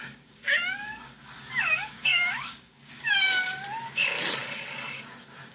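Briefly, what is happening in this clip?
A cat meowing over and over.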